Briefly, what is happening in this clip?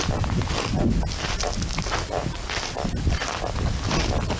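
Footsteps of people walking, a run of irregular steps, over a thin steady high-pitched whine.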